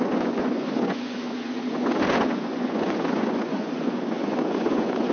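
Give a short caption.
Wind rushing and buffeting over the microphone of a small open fishing boat under way, with a steady low hum from the boat's motor underneath. A few louder rushes come through.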